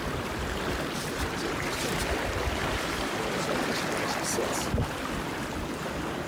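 Steady rushing noise of water at the shore, with a single short thump about four and a half seconds in.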